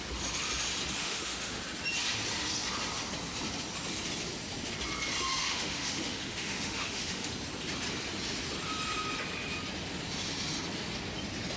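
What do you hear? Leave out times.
Freight cars of a mixed manifest train (tank cars, covered hoppers, gondolas) rolling past: a steady rumble of steel wheels on rail, clacking over the rail joints, and a few brief high wheel squeals.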